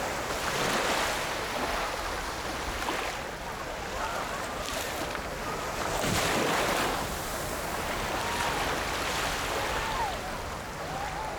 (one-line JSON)
{"title": "Shimen, New Taipei City - Summer beach", "date": "2012-06-25 13:03:00", "latitude": "25.28", "longitude": "121.52", "timezone": "Asia/Taipei"}